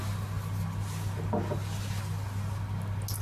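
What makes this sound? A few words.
saucepan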